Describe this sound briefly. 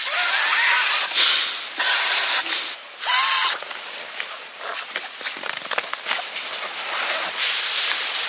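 Inflatable sleeping pad being blown up by mouth through its valve.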